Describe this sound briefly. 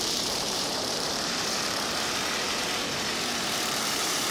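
Racing lawn mowers' small engines running hard together as a pack circles the track: a loud, steady drone.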